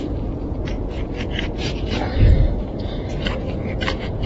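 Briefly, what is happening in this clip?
Fillet knife slicing a fillet off a small pinfish on a wooden board: faint scraping and many small crunching clicks as the blade works through the fish.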